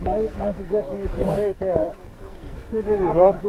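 Indistinct voices of several people chatting, quieter than the nearby talk, with one short click a little over one and a half seconds in.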